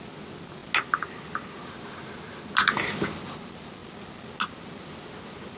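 Three faint, separate computer mouse clicks, about two seconds apart, against near silence.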